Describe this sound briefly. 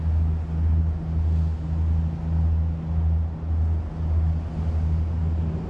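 Low, steady drone of a passing river tour boat's engine over the wash of choppy water and wind on the microphone.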